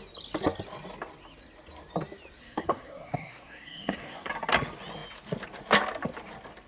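Scattered knocks and clicks from handling around a stationary diesel engine that has failed to start and is not running, with faint bird chirps behind.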